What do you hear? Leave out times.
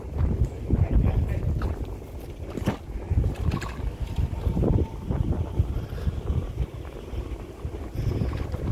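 Wind rumbling on a handheld phone microphone.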